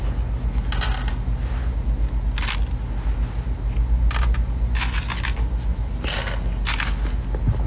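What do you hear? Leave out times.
Coins set down one at a time on a metal shop counter as change is counted out.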